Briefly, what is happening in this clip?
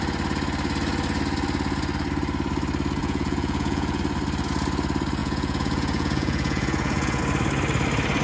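The gas engine of a Woodland Mills portable bandsaw mill runs steadily at low speed.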